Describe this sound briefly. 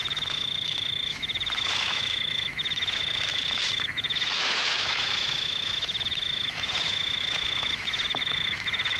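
Rainforest frogs calling in a steady night chorus.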